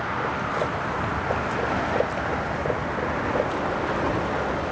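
Steady rushing noise of road traffic crossing a highway bridge overhead, mixed with wind on the microphone.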